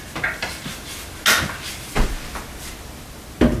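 A few short knocks and clunks of the wooden changing-table frame and panels being handled and fitted together, the loudest about one and a half seconds in and just before the end.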